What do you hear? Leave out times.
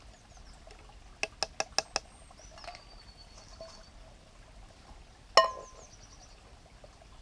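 Camp cookware being handled.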